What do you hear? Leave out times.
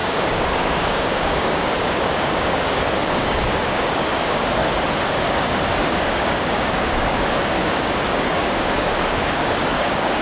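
Water pouring over a small waterfall, a steady, unbroken rush.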